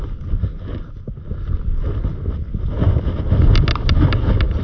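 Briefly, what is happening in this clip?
Skis hissing and scraping through soft, tracked-out powder snow on a downhill run, with wind rushing over the microphone.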